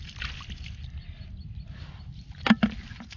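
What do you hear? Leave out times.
Sloshing and squelching in a shallow muddy puddle as bare feet and hands stir the mud and water, groping for catfish.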